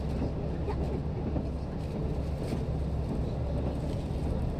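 Inside a KiHa 185 diesel railcar running at speed: a steady low engine drone and rail rumble, with a few sharp clicks from the wheels on the track.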